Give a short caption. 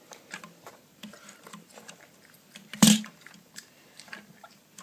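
Plastic Lego pieces being handled: scattered light clicks and rattles.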